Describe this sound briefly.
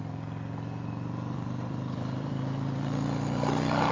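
Indian Chieftain Dark Horse motorcycle's V-twin engine pulling under acceleration, its note rising slowly in pitch and getting steadily louder.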